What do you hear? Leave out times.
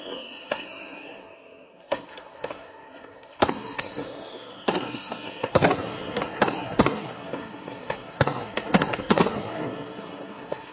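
Aerial fireworks display: a rapid, irregular series of sharp bangs from shells bursting overhead.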